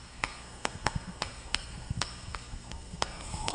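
Chalk tapping and scraping on a chalkboard as characters are written: an irregular run of short, sharp clicks, a few a second.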